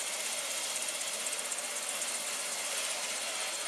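Engines running steadily, with a strong high hiss over them.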